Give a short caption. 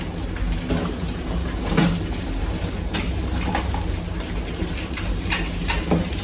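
A crowd of wild mice in and around a glass box trap, squeaking and scrabbling: scattered short squeaks and light scratching and tapping over a steady low hum.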